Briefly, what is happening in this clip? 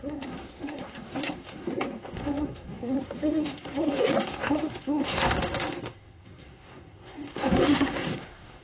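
Domestic pigeons cooing, a run of short repeated low coos.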